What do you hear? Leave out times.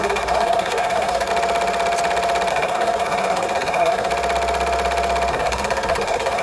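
Double 8 film projector running.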